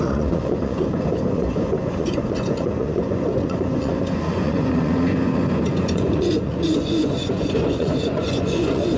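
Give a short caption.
Cat 335 Next Gen excavator working steadily, its diesel engine and hydraulics running under load while the bucket drags and levels gravel, a continuous rough scraping.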